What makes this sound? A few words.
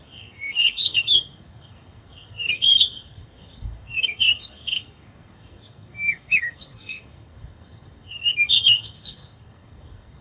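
songbird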